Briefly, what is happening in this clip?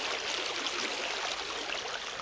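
Running river water rushing steadily, with a Labrador paddling and splashing in it close by.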